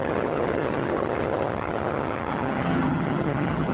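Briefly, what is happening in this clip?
Airbus A330 twin-engine airliner climbing away at takeoff thrust just after lift-off: a loud, rough jet rumble that wavers in level but does not fade.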